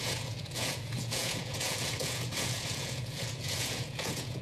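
Packing paper being crumpled and stuffed into a cardboard box: a run of irregular crinkling crunches.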